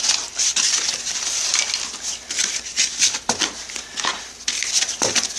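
Rustling and small clicks of torn Hot Wheels cardboard backing cards and empty plastic blister packs being handled, with a few sharper ticks now and then.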